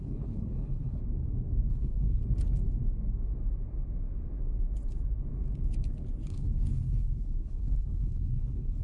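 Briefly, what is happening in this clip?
Car on the move, heard from inside the cabin: a steady low rumble of engine and road noise, with a few faint brief clicks.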